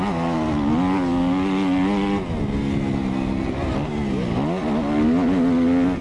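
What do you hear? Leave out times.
Kawasaki KX250F four-stroke single-cylinder motocross engine ridden hard on a dirt track, heard from the rider's helmet. The revs climb and drop off again and again through gear shifts and corners.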